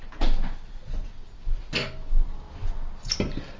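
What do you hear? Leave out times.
A handful of sharp knocks and clicks of household things being handled, over a low, uneven rumble.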